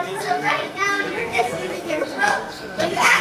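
Girls' voices shouting and calling out to each other in a string of short, high-pitched calls.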